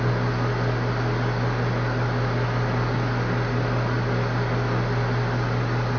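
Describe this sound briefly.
A steady low machine hum with a hiss over it, like a ventilation fan running.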